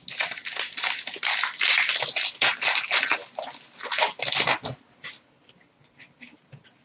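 Foil wrapper of a 2013-14 Panini Crown Royale hockey card pack crinkling as it is torn open and handled, for about five seconds, followed by a few faint clicks of cards being handled.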